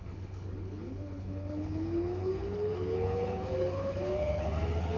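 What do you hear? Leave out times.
Volvo B7RLE bus heard from inside the saloon, accelerating over a steady low engine drone.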